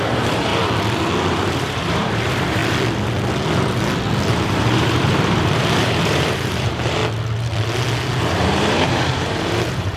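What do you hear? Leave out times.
Several full-size demolition derby cars' engines running and revving loudly, their pitch rising and falling as they accelerate and back up in the dirt arena. A few sudden crashes of metal hitting metal stand out as the cars ram each other.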